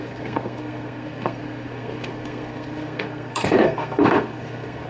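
Pliers snipping through copper electrical wire with a sharp click, then a few faint ticks and two short clattery rustles of tools and wires being handled, about three and a half and four seconds in. A steady low hum runs underneath.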